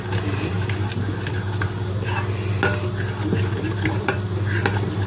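A spoon stirring a wet yogurt-and-spice marinade in a glass mixing bowl: soft scraping and small clicks against the glass, with one sharper click about two and a half seconds in, over a steady low hum.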